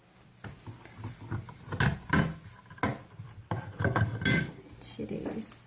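A glass mirror being worked out of a wooden picture frame: a series of sharp clicks and knocks of glass against wood and the tabletop, the loudest about four and a half seconds in.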